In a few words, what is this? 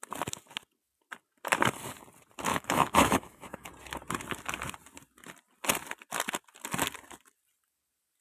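plastic packaging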